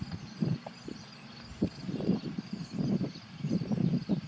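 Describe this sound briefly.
A car battery's negative cable being loosened and lifted off its terminal post.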